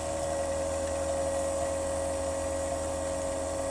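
A small motor running at a steady speed: a constant whining tone over a low hum, its pitch dipping slightly right at the start.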